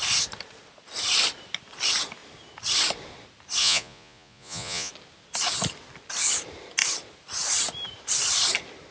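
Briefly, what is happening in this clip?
Push broom sweeping sawdust off a freshly milled wood slab.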